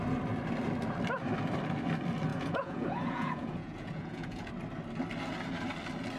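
Rushing wind and road noise on a microphone moving along a paved road, with a steady crackle throughout and a couple of brief shouts.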